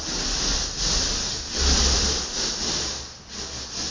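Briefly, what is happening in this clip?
Repeated uneven rubbing strokes against a surface, with a low rumble underneath.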